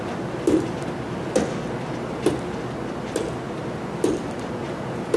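Six sharp taps, evenly spaced just under a second apart, each a short click with a brief knock.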